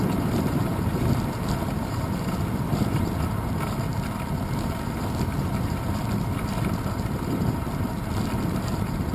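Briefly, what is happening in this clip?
Steady wind rushing over a handlebar-mounted camera's microphone on a moving bicycle, mixed with a low rumble from the tyres and handlebars over hexagonal paving stones.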